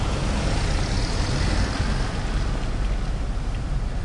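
Road traffic heard from inside a car: a steady low rumble and tyre noise from vehicles passing in the next lane.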